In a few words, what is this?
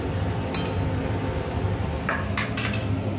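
cookware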